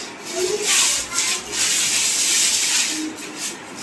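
Plastic shrink wrap being pulled and rubbed off a cardboard monitor box: a loud rustling, rubbing noise that swells about a second in and lasts about two seconds.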